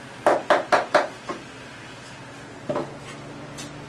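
A quick run of four sharp knocks, then a weaker one, and a single knock near the end: a hand tool striking the sound-deadening material on the car's steel floor pan as it is chipped off. A steady low hum runs underneath.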